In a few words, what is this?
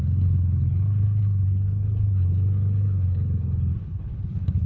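UTV engine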